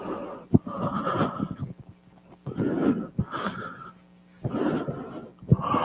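Chalk scratching on a blackboard in three bursts of strokes, each about a second long, with sharp taps of the chalk against the board between and within them.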